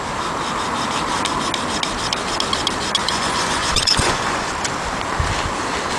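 Knife blade cutting the peeled birch-twig plug in a birch tap hole flush with the bark: a run of small sharp clicks, about three a second, as the blade works into the wood, then a louder cluster of snaps about four seconds in.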